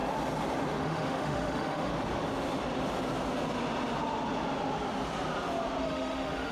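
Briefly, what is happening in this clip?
A Bombardier T1 subway train pulls into the station and brakes to a stop.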